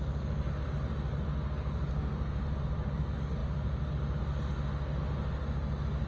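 Airport fire tenders' engines running steadily with a low drone while pumping foam onto a burning aircraft mock-up. A brief low buffeting near the end.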